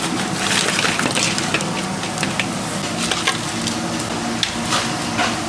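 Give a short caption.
Cut raw crabs being tossed and rubbed with thick chili seasoning by a gloved hand in a metal bowl: shells clicking and crackling against each other and the bowl, with wet squelches. A steady low hum runs underneath.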